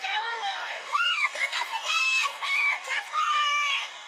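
Young woman's voice squealing: a short spoken phrase, then a series of very high-pitched shrieks from about a second in, ending in one long held squeal that cuts off at the end.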